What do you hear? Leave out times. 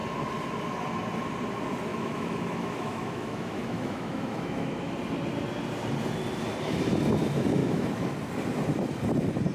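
Tobu Noda Line electric train pulling out of the station.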